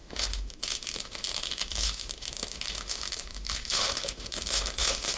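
A foil trading-card pack crinkling and tearing as it is handled and ripped open, a dense run of crackles and rustles starting about half a second in.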